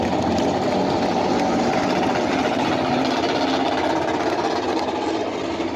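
MotoGP racing motorcycle engines running with a dense, rapid rattling note that holds fairly steady and eases slightly near the end.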